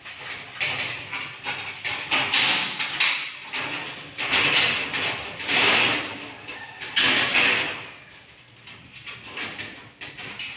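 Aluminium sliding window sashes with glass panes being slid back and forth along their track: a series of rolling, scraping strokes with sharp knocks as the sashes meet the frame. The strokes die down over the last few seconds.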